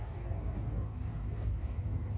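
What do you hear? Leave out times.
Bus engine running with road noise, heard from inside the moving bus.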